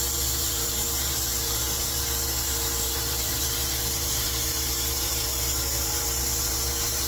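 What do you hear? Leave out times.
A hand-held power tool cutting steel: a steady hiss over a low hum that runs without a break.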